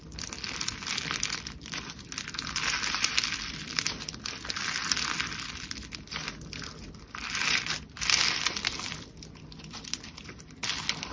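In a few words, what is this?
slime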